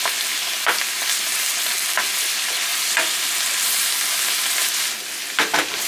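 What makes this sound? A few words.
frying pan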